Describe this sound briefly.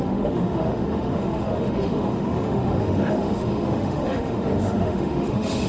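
Steady road noise inside a car cruising at highway speed: tyre roar and engine hum heard through the cabin, holding level throughout.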